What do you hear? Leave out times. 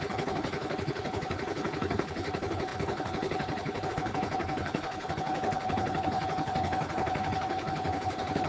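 CNY E900 embroidery machine stitching a design: a very fast, even clatter of needle strokes over a steady motor whine, played back at double speed.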